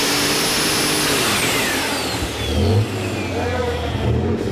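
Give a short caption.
Pulling tractor's engine running hard under load through a pull.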